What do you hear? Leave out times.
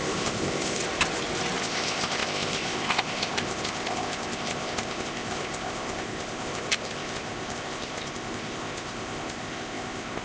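Tempura deep-frying in a pot of hot oil.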